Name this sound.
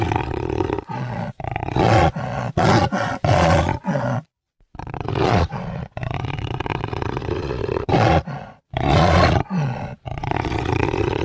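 jaguar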